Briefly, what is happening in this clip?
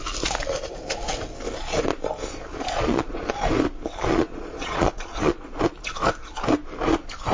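Crushed ice mixed with passion fruit pulp being bitten and chewed.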